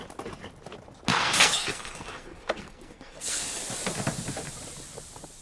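A sudden shattering crash about a second in, then a long hiss that starts just past the middle and slowly fades, with a few low thuds under it.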